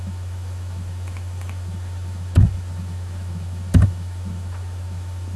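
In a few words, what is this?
computer mouse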